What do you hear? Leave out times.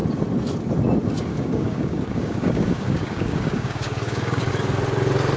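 Small motorcycle engine pulling a sidecar taxi, heard from the passenger seat under the canopy.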